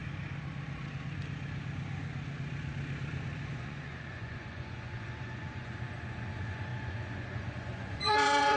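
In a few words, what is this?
locomotive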